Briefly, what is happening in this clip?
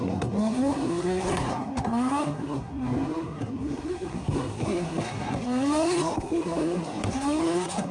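A car doing donuts: its engine revs rise and fall in pitch over and over as the driver works the throttle, with tyres squealing and spinning on the asphalt.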